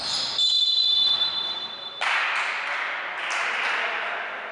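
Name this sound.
whistle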